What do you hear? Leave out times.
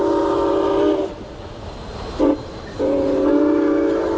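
CP 2816, a 1930 H1b 4-6-4 Hudson steam locomotive, sounding its chime whistle in the grade-crossing pattern: long, long, short, long.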